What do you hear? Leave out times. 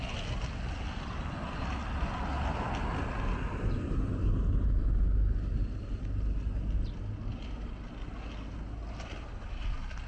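Street ambience.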